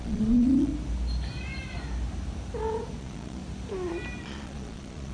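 Domestic cats yowling and meowing. A low, rising yowl about half a second in is the loudest call, followed by three shorter meows.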